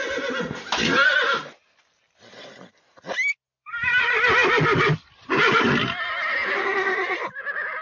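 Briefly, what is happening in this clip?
Horses whinnying.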